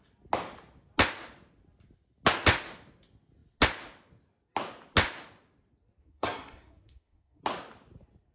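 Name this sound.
pistol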